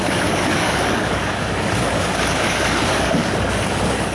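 Small boat under way on a river: water rushing and splashing against the hull with a low steady motor hum, and wind buffeting the microphone.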